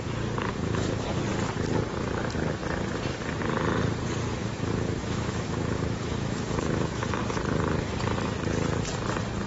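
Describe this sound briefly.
Domestic cat purring softly and steadily while being massaged, a sign of contentment, with occasional faint rustles of its fur being rubbed.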